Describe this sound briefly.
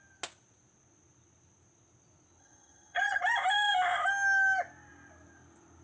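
Roosters crowing before dawn: several faint distant crows.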